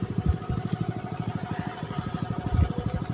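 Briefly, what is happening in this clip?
A small engine running steadily with a fast, even putter, faint.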